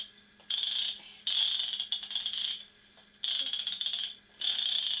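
Small handheld kitchen timer ringing in repeated high-pitched bursts of uneven length, stopping and starting as it is handled and set.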